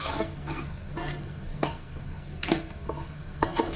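A spoon scraping and knocking against a pressure cooker pan as thick masala with roasted gram flour is stirred and fried in oil over a low flame, with a faint sizzle underneath. The scrapes come irregularly, about five in the few seconds.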